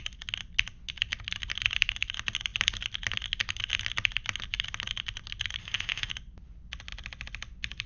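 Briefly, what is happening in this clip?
Typing on a Typface Univers tadpole-mounted 70% custom mechanical keyboard with stock factory-lubed Cherry MX2A Brown tactile switches in an aluminum plate and GMK Striker keycaps: fast, continuous keystrokes with a gentle, high-pitched sound.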